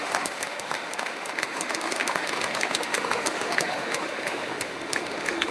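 Audience applauding: a patter of many hand claps that continues steadily throughout.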